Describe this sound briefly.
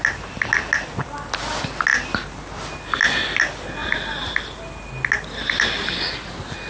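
Typing on a smartphone's touchscreen keyboard: about ten short, crisp key-tap clicks, irregularly spaced, over a faint room hiss.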